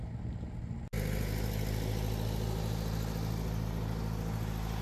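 Tractor engine running steadily at a low, even speed. About a second in, the sound breaks off for an instant and comes back louder and closer.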